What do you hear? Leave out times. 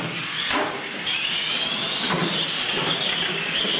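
R/C monster trucks racing on a concrete floor, with a high motor whine that rises and falls with the throttle and tyres scrubbing. Several short knocks come as the trucks hit and land off the ramps.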